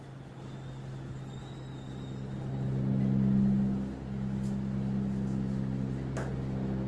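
A steady low motor-like hum with a few held pitches, swelling about two and a half to three and a half seconds in and cutting off suddenly at the end, with a few faint light clicks.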